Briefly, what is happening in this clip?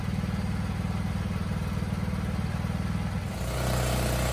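Wood-Mizer LX25 portable band sawmill running.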